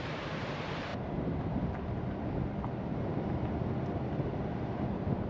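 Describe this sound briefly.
Steady, loud roar of water pouring out through an opened dam floodgate.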